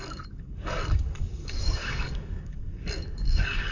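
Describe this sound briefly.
Spinning reel working in spurts as a hooked redfish is fought on a bent rod.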